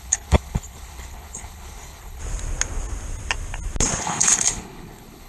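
A single shotgun blast at turkeys, loud and sharp, followed about half a second later by a quick run of three clicks.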